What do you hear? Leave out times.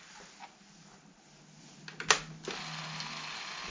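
A series of clicks and knocks as a microdrive cartridge is pushed into a Sinclair QL and keys are pressed.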